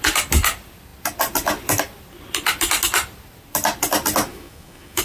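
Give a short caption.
Typing on two mechanical keyboards for a sound comparison: a HyperX Alloy FPS Pro with linear Cherry MX Red switches and a Logitech G413 with Romer-G switches.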